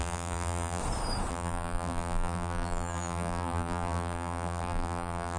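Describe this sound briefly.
Steady hissing from the fired-up RETROL SE-02 model steam plant under steam.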